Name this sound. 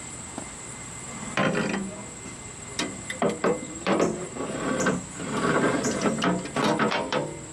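metal parts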